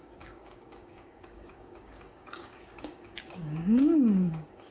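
A person hums a closed-mouth "mmm" that rises and then falls in pitch about four seconds in, while eating French fries. Before it there are only faint small clicks.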